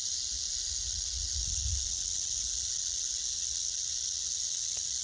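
Timber rattlesnake rattling its tail in a steady, unbroken high buzz: its warning at being approached.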